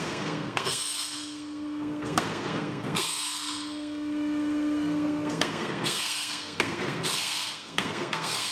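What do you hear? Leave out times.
Hydraulic press station of a tube and profile processing machine working square steel tube. The hydraulic pump hums steadily.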